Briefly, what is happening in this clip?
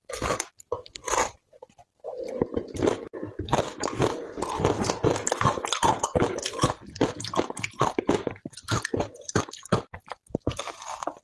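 Shaved ice being bitten and chewed close to the microphone: dense, rapid crunching and crackling.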